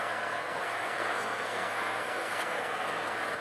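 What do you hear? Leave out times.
Cat D8R crawler bulldozer's diesel engine working under load while pushing dirt, with its steel tracks clanking.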